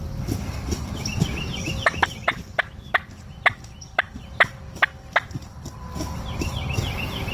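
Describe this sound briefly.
Wild turkeys calling at close range.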